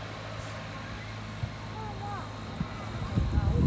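Outdoor field ambience: a steady low hum with faint, distant voices. Near the end, gusts of wind buffet the microphone.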